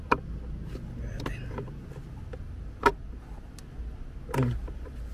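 A few sharp separate clicks and knocks of a screwdriver and hands against the car's plastic center console trim, the loudest about three seconds in, over a low steady hum.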